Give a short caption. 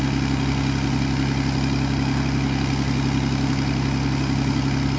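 Atlas Copco XA 420 portable diesel air compressor running steadily: a constant, even low engine hum with a light noise wash above it, with no change in speed.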